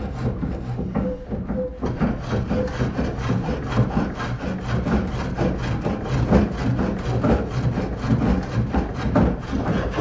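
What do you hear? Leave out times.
Spring pole lathe turning a wooden spindle: a hand chisel cuts and scrapes the spinning wood, making a rough, continuous shaving sound that swells and eases as the foot treadle drives the work back and forth.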